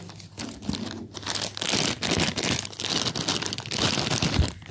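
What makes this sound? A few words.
plastic bag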